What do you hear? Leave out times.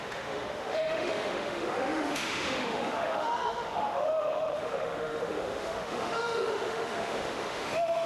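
Shouts from players and coaches ringing around an indoor pool hall during a water polo game, over a haze of splashing water.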